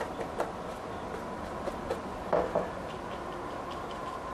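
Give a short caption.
A paintbrush tapping and clicking against a watercolour palette while paint is mixed: scattered light taps.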